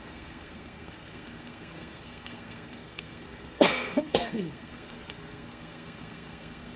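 Two quick coughs about half a second apart, over a faint steady hum.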